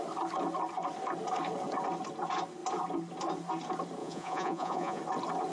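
Water lapping and slapping against a small boat's hull in irregular splashes, over a steady mechanical hum.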